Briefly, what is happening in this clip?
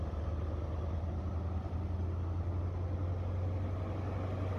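A Class 153 diesel railcar pulling away.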